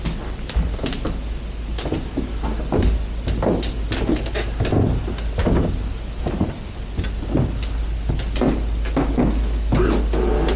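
Irregular soft knocks and clicks from handling and moving the camera while walking, over a steady low hum.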